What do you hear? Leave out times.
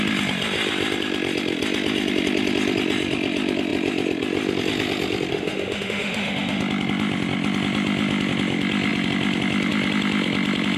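Stihl chainsaw mounted in a chainsaw mill, running steadily at high throttle while ripping lengthwise through a log to take off the top slab. Its pitch dips and recovers a few times under load.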